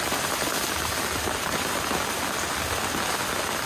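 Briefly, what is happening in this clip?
Steady rain falling on a surface: an even hiss of many small drop impacts, with no let-up.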